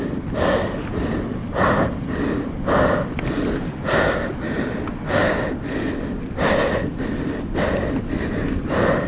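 A person breathing hard and rhythmically, about one heavy breath a second, close to the microphone, with a low rumble underneath.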